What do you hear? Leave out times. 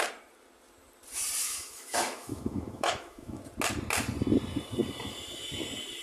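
A series of about eight sharp clicks and knocks, irregularly spaced, from hand work on a booster pump and its fittings.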